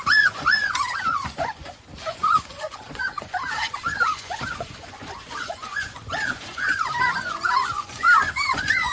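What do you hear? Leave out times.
A litter of young puppies whining and squeaking nonstop, many short, high cries that bend in pitch and overlap one another.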